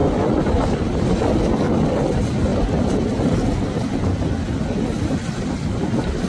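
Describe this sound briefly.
Small skiff's outboard motor running through choppy, breaking waves, mixed with the rush of surf and wind noise on the microphone.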